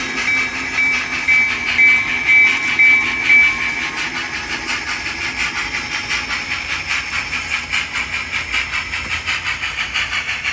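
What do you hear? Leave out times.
Model trains running on a layout's track: a steady, rapid clicking of wheels over the rails.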